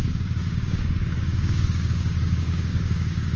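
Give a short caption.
Small 212cc single-cylinder four-stroke engine of a mini bike running steadily.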